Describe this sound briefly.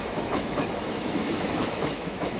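Express passenger train coaches rolling past at speed.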